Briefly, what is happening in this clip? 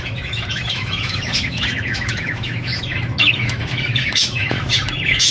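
Budgerigars chirping and chattering, with many short, sharp calls in quick succession throughout, over a steady low hum.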